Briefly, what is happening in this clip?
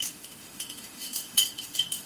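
Christmas tree baubles clinking as a cat paws and bats at them.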